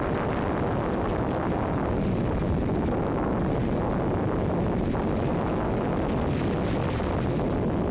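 Steady wind noise buffeting the microphone, mixed with the wash of surf breaking on a sandy shore.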